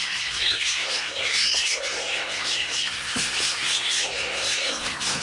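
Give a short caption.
Many cage birds, canaries and parrots, chirping and chattering at once in a steady, busy chorus.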